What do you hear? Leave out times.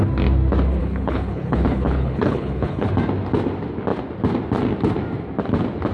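Fireworks display going off.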